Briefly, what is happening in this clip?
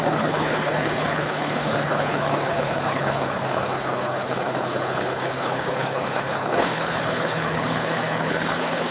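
Motorcycle engine running on the move, heard from the bike itself, its pitch stepping up and down a few times, over a steady rush of wind and road noise.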